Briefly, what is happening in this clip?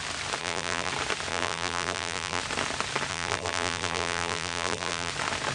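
Steady rain falling, with many separate drops heard through an even hiss.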